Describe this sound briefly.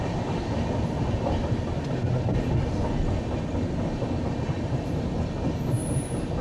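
Express passenger train running, heard from inside the coach: a steady rumble of wheels on the rails.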